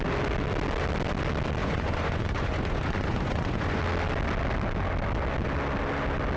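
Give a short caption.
Motorcycle engine running steadily at road speed, buried in loud wind rush on the microphone.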